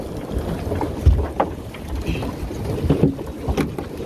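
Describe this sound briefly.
Sounds aboard a small open fishing boat at sea: wind buffeting the microphone, with irregular knocks and splashes.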